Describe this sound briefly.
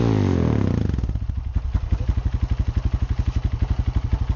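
Bored-up Honda CRF150L single-cylinder four-stroke engine running through a Norifumi Rocket 4 aftermarket exhaust. It idles.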